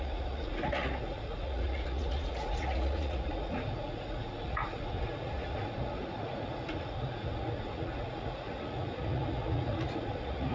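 Chicken in coconut milk simmering in a metal pan on a stove: a steady rushing, bubbling noise with a few sharp clicks. Near the end a metal ladle knocks against the pan as it starts stirring.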